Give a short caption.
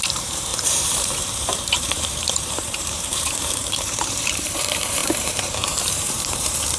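Food sizzling over a small charcoal brazier, with the fire crackling and occasional sharp clicks of tongs and utensils.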